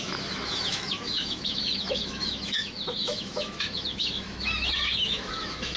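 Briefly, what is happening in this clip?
Aviary birds calling: small parrots keep up a busy, high chirping chatter, with a few low clucks from chickens and the odd click or wing flap.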